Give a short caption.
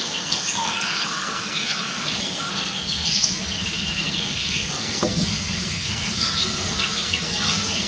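Outdoor ambience full of small birds chirping and calling, many short high calls overlapping at an irregular pace.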